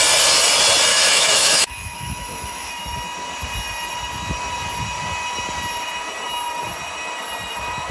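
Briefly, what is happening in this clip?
Benchtop table saw ripping OSB sheet into strips: a loud, steady whine of the blade cutting through the board.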